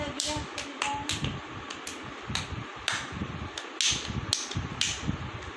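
An uneven run of sharp clicks and smacks, roughly two or three a second, over a steady fan hum.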